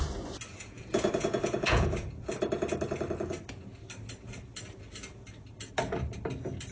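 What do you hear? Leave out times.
Glass canning jars with metal lids clinking and knocking against each other and against a pressure canner as they are lowered in with a jar lifter.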